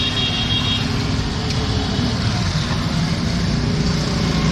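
Steady street traffic noise of passing vehicles, with a brief high-pitched tone in the first second.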